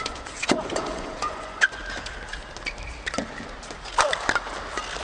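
Badminton rally: several sharp racket hits on the shuttlecock, irregularly spaced, with players' shoes squeaking on the court floor.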